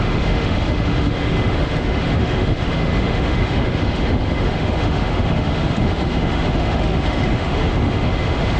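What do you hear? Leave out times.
Yamaha F225 four-stroke V6 outboard motor running steadily at full cruising speed, around 5500 rpm with the boat doing about 48 mph. A thin, steady high whine runs through the engine sound.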